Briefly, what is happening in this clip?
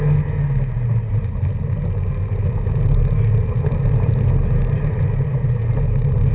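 Car engine running under way with tyres on a gravel road, heard loud from inside the cabin. It is a steady drone whose pitch wavers slightly as the speed changes.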